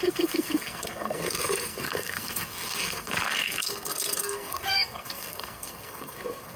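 Backyard chickens clucking and calling while they crowd in to peck at tossed lobster shells: a quick run of clucks that fades out about half a second in, scattered taps, and a brief higher squawk a little past the middle. Around the middle there is a short rush of clatter as shells are tossed down from a metal bowl.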